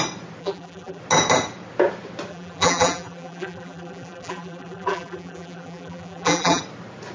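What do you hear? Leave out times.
A metal utensil clinking and knocking against a Vitamix blender jar and a glass bowl while thick blended ice cream is scooped out.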